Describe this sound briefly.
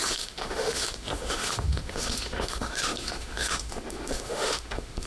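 Close-miked chewing and crunching of boneless fried chicken (pa-dak) with raw shredded green onions, a dense run of wet, crackly bites and chews.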